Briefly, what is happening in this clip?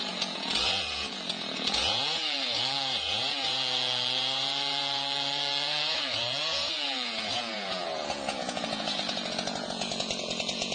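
Large Stihl two-stroke chainsaw cutting through a felled trembesi trunk.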